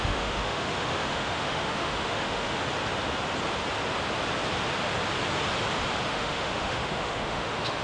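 Wind blowing through a conifer forest, a steady hiss of moving branches and needles. One short click near the end.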